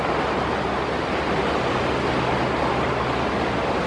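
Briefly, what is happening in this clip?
Steady rushing outdoor wash of wind and surf from the open bay, rising and falling slightly in level.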